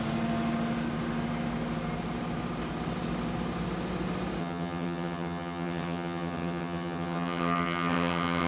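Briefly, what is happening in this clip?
Excavator's diesel engine running steadily, heard from inside the cab as the boom and bucket work.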